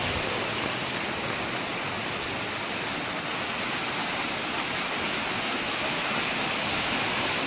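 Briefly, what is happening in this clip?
Waterfall cascades rushing steadily over tiered rock steps.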